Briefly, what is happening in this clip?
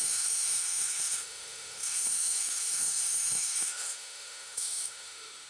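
Handheld electric angle grinder grinding metal in several long, loud passes with short easings between.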